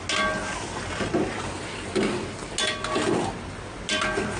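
Steel ladle stirring chicken curry masala in a large steel pot, clanking against the pot about six times, each strike ringing briefly, over a low sizzle of the frying masala.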